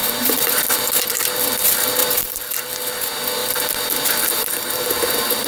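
Small plastic and metal clicks and handling noises as the motor and decoder are lifted out of a model locomotive's tender chassis by hand, with two sharper clicks about two seconds in.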